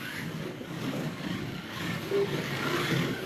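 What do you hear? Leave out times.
Can-Am slot cars racing on a multi-lane track, their small electric motors whining up and down as they speed up and brake, over a steady buzz of wheels and pickups on the track.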